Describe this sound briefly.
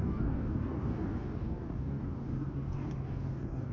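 Wind and road noise on the microphone of a rider on an electric scooter, with a steady low hum underneath.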